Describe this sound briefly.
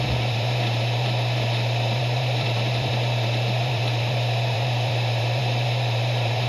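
Maxtor MaXLine Plus II 7200 RPM hard drive spinning at speed: a steady low hum over a constant hiss.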